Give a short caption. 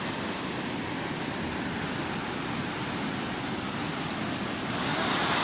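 Waterfall, a steady rush of falling water.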